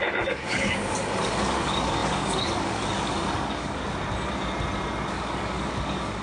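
Liebherr LTM 1095-5.1 mobile crane's diesel engine being started: rapid cranking pulses for just under a second, a burst as it catches about half a second in, then steady running at idle.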